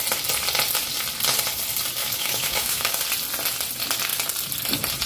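Sliced onions, curry leaves and mustard seeds sizzling in hot oil in a kadhai during a tempering, with a steady dense crackle.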